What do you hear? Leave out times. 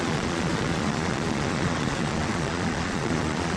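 A waterfall cascading into a rocky pool, a steady, unbroken rush of falling water.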